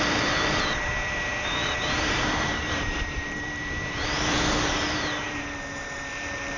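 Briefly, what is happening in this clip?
Electric motor and propeller of a Multiplex FunCub RC model plane whining steadily as heard aboard the plane, with repeated rushes of wind noise.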